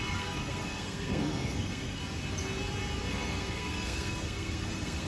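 Steady drone of woodworking factory machinery running, an automatic defect-cutting cross-cut saw in operation among it, with a brief louder swell about a second in.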